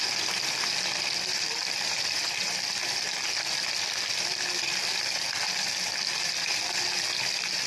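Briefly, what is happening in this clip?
Coated tilapia (jilebi fish) pieces shallow-frying in hot oil in a steel pan: a steady sizzle with faint, scattered small crackles.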